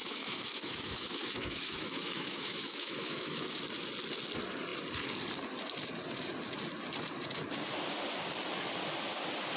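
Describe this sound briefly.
Aluminium foil crinkling and rustling as it is folded and crimped around food.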